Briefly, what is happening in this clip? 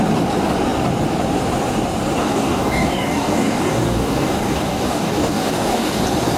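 Passenger train moving slowly along a station platform, heard from an open carriage window: a steady rumble of the train running on the rails.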